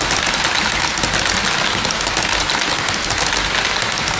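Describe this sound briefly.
HO scale model train running on KATO Unitrack, a steady rattling of wheels on rails packed with fast, fine clicks.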